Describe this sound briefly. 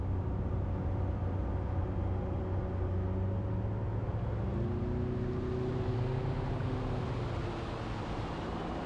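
Outboard boat engines running at speed over water rushing past the hull and wake.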